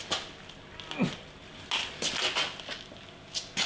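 A few short, sharp clicks and knocks, about six spread irregularly, as a lever or part on an old cast-iron electric machine is handled and moved; the machine's motor is not running.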